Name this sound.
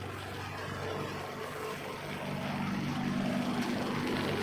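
vibrating table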